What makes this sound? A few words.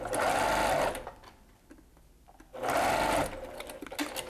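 sewing machine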